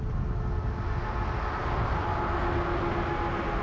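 Car driving on a highway: steady low road rumble and wind noise, with a faint steady whine that comes in early and grows stronger about halfway through.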